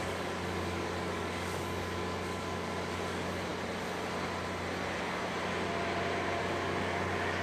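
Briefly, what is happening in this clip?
High-pressure water jet hissing as it sprays over steel excavator crawler tracks, over a steady engine hum.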